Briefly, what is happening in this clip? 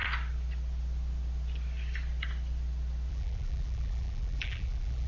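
Computer keyboard keystrokes.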